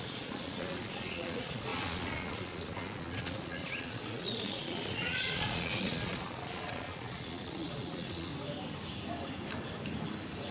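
Steady high-pitched insect trill over faint outdoor background noise, with a brief squeaky animal call about five and a half seconds in.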